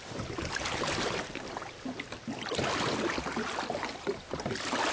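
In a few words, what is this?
kayak in water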